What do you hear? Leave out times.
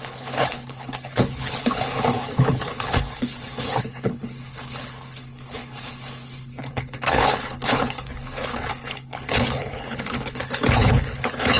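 Scattered clicks and knocks of kitchen items being handled.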